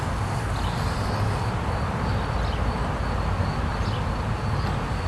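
Steady outdoor background noise with a low rumble and a faint, high, steady whine over it.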